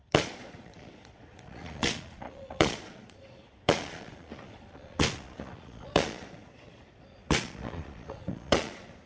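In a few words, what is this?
fireworks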